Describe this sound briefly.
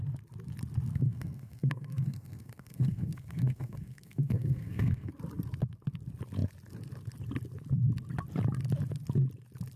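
Muffled underwater rumbling and sloshing of water around a submerged camera, with scattered sharp clicks and knocks.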